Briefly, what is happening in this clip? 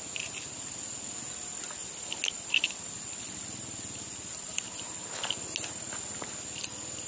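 Scattered short sharp clicks and small crackles from handling a caught fish and unhooking it with fishing pliers, over a faint steady high hiss.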